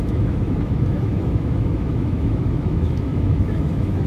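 Cabin noise inside an Airbus A320 in flight: a steady low rumble of engines and airflow heard from a window seat over the wing.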